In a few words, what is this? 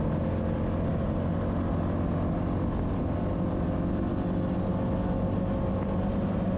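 ATV engine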